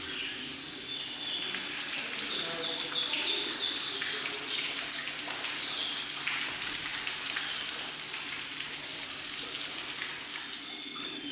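Small birds chirping and calling with short high notes, a quick run of repeated notes about three seconds in, over a steady rush of running water.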